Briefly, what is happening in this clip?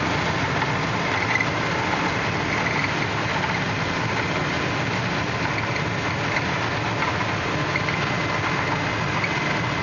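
Vögele asphalt paver running steadily while it lays asphalt, its diesel engine and feed machinery making a dense, even noise with a thin high whine coming and going.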